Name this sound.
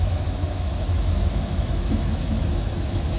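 diesel locomotive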